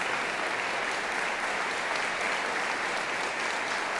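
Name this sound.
applause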